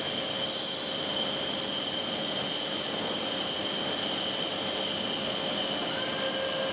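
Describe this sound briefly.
TOS WFQ 80 NC A horizontal boring machine running.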